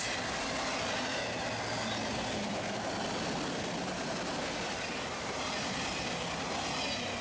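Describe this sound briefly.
Loaded freight autorack cars rolling past at speed: steel wheels clattering over the rail with some high wheel squeal.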